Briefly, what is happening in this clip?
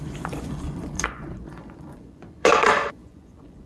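Water and soaked raw potato fries poured from a bowl into a plastic colander in a stainless steel sink.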